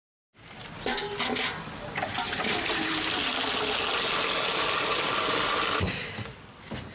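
A loud, steady rush like running or flushing water, preceded by a few sharp clicks and knocks, cutting off suddenly about two thirds of the way through.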